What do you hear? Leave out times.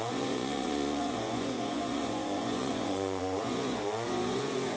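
Chainsaw running and cutting, its engine pitch rising and falling over and over as it bites into the wood.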